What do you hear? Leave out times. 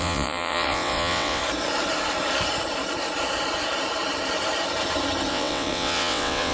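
Steady hiss of a handheld gas torch flame playing on a small crucible, melting silver scrap.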